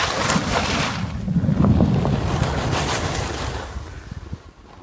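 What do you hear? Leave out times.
Wind rushing and buffeting a phone's microphone during a ski descent, mixed with the hiss of skis on snow.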